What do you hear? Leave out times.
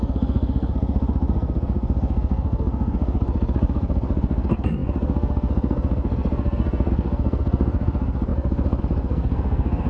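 Motorcycle engine running with a steady low rumble, heard from the rider's seat, its pitch shifting as the bike slows in traffic and comes to a stop.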